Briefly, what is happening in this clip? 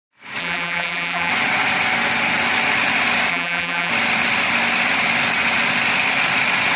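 Melco multi-needle commercial embroidery machine running steadily as it stitches a design.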